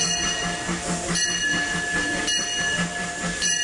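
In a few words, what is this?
steam locomotive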